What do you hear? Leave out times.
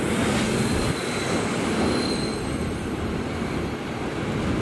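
Passenger train rolling through a station, heard from an open coach window.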